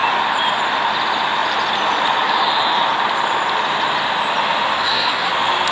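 Boeing 767-300ER jet airliner flying overhead: a steady rush of jet engine noise, ending in a sharp click as the sound cuts off abruptly near the end.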